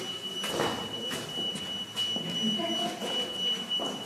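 Low, indistinct murmur of visitors in a stone chapel, with a few faint knocks, and a thin steady high whine running through it.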